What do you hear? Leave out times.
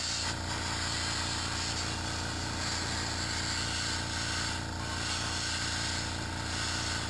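Gravity-feed airbrush hissing as it sprays thinned paint.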